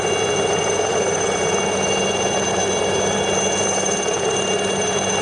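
Military helicopter hovering close overhead: a steady turbine whine made of several high-pitched tones over a constant, dense rotor and engine noise.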